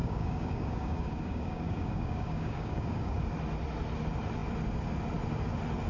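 2007 Triumph Sprint ST1050's three-cylinder engine running at a steady cruise, its note holding even with no revving or gear changes.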